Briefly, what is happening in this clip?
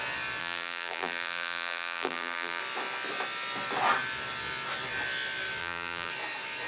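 Andis Endurance detachable-blade dog clipper with a #7 blade running steadily, a constant electric hum.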